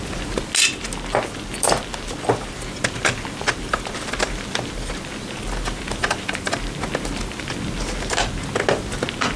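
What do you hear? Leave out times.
Irregular light clicks and taps of hand work at a stained-glass bench, about a dozen scattered through.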